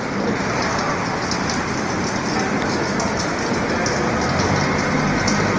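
Steady light rain: an even hiss with scattered faint drop ticks.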